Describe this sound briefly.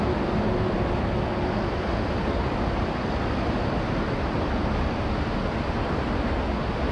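Steady rushing of fast-flowing river water over shallow rapids, with a low rumble of traffic on the highway bridge overhead.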